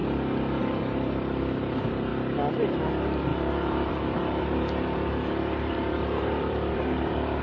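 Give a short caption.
Vehicle engine running steadily as it travels along a rough dirt track.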